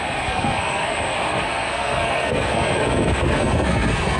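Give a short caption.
Floodwater rushing.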